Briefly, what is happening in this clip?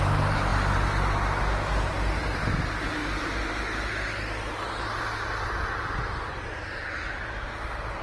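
A line of cars driving past on a wet road: engine hum and tyre noise.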